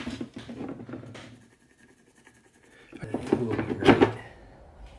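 Metal carbide runner being handled and laid against a plastic snowmobile ski. A sharp knock starts it, some scraping follows, and a second, louder burst of handling comes about three seconds in.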